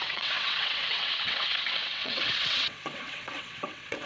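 Blended onion, garlic and ginger paste sizzling loudly in hot oil in an aluminium wok. The sizzle drops suddenly about two and a half seconds in, and a spatula scrapes and taps against the wok as the paste is stirred.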